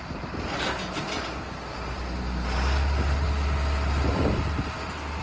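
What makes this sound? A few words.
vehicle engine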